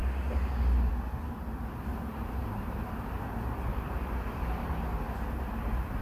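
A steady low hum under faint, even background noise, with no distinct events.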